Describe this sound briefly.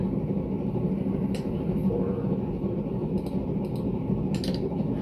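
Berni (Panama copy) ceiling fan running with a steady hum and scattered sharp ticks at uneven intervals. The fan's bearings are noisy, by the owners' account.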